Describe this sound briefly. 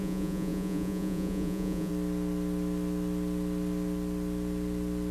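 Steady electrical mains hum in the audio line, a low buzz made of several unchanging tones, with no other sound over it.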